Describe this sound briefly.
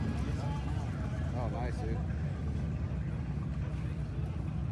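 Motorcycle engines running and riding slowly along a crowded street, a steady low rumble, with people's voices chattering around it.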